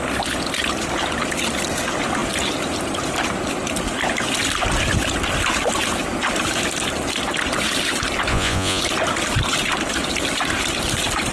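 Shallow water splashing and dribbling as a large fish is rinsed by hand, with many small irregular splashes and drips.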